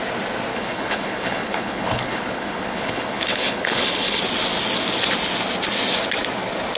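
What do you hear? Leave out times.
A few faint clicks.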